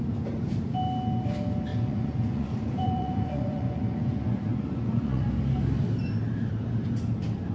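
Shop door entry chime sounding a two-note ding-dong, high note then lower, twice about two seconds apart, over a steady low hum.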